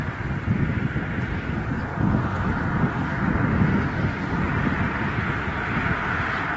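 Outdoor ambience: an uneven, low wind rumble on the microphone over a faint, steady background hum.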